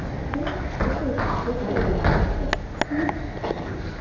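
Children's taekwondo sparring: light taps of bare feet and blows on foam mats, with two sharp cracks about a third of a second apart near the end. Faint voices in the background.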